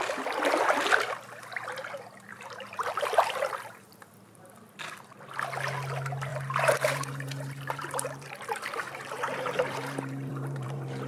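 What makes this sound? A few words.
pool water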